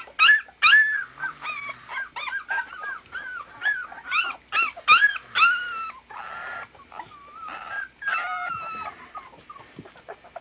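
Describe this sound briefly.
Young puppies whimpering and yelping in rapid strings of short, high-pitched cries.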